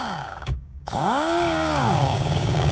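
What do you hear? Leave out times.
Pneumatic cutoff wheel cutting a screwdriver slot into a headless steel bolt on a steering-column ignition lock module.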